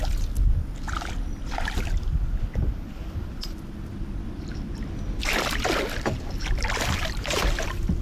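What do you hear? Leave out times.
Water splashing in short irregular bursts.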